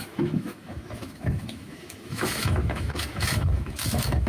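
A latex punch balloon handled and bumped close to the microphone: scattered soft thumps and rubbing, with a few sharp clicks, growing busier about halfway through.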